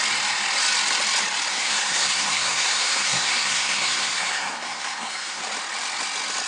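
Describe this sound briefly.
Manual push reel mower running through grass: the spinning cylinder blade reel whirring and clattering as it cuts, with the wheels rattling.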